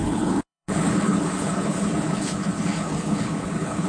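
Steady, loud low drone of a blacksmith's forge running in the workshop while the steel heats, broken by a short dropout in the sound under a second in.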